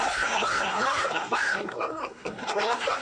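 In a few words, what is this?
laughter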